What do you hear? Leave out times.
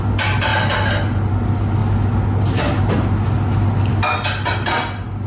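Newspaper rustling and crinkling in bursts as papier-mâché strips are pressed onto a volcano form.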